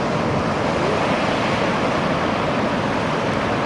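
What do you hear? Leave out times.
Heavy surf breaking: a steady rush of wave noise.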